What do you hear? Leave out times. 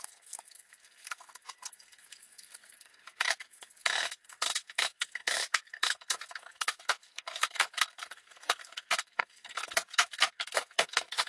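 Hand tools working on a plywood shipping crate: a hammer and metal clicking and knocking against the wood and fasteners.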